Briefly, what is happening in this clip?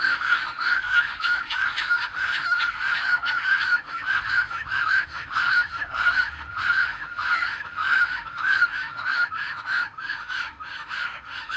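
A flock of helmeted guineafowl calling without a break.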